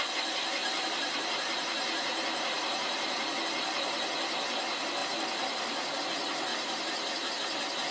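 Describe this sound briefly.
Machine spindle driving a combination valve-guide cutter down over a new valve guide in an iron Pontiac 455 cylinder head. The cutter trims the top of the guide and cuts its outside diameter to 0.500 in to take a Viton seal, with a steady grinding cut.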